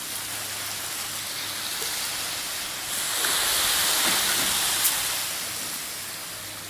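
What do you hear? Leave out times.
Sea surf washing onto a sandy beach.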